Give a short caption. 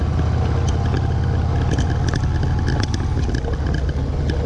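Motorcycle engine running steadily under way on a rutted dirt track.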